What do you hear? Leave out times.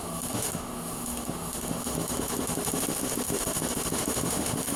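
Sewing machine stitching free-motion embroidery in three bursts of rapid, even needle strokes, with short pauses between them and a low steady hum underneath.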